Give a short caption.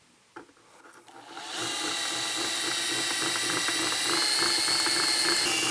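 Hand-held drill running with its bit slotting holes in an amplifier chassis.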